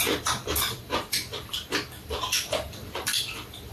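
Two people slurping and chewing rice noodles with chopsticks: short, irregular wet mouth noises, a couple or so a second.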